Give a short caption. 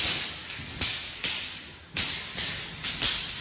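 Kalaripayattu weapon sparring with urumi flexible swords and round shields.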